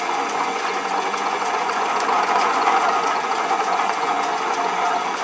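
A Ransomes & Rapier railway crane's winch machinery running steadily as it lowers a heavy steel frame hanging on chains.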